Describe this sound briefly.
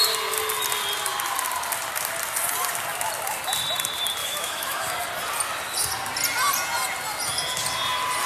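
Volleyball play in a large echoing hall: a steady din of many voices and shouted calls, with the ball being hit and bounced a few times and short high squeaks now and then from the court.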